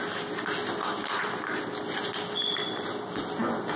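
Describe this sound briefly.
Sheet of paper being folded by hand and its creases pressed flat on a tabletop: irregular paper crackling and rustling with many short sharp clicks.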